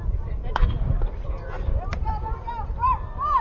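A sharp crack of a bat hitting a baseball about half a second in, followed by spectators shouting and cheering with rising-and-falling calls.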